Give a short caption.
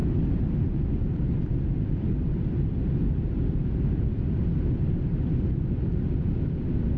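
Cabin noise inside a Boeing 737-800 rolling on the ground after landing: a steady low rumble of the engines and wheels.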